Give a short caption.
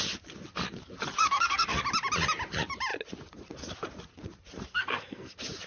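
A small dog digging and scratching at a duvet with its paws, quick rustling scratches.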